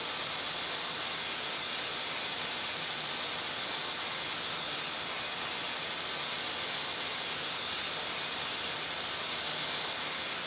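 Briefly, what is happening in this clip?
Steady, even hiss of white noise, brighter in the upper range, holding unchanged throughout with no distinct events.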